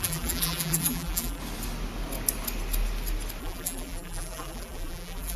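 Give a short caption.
Barber's scissors snipping short hair over a comb: an irregular run of quick, light metallic clicks, over a low background rumble.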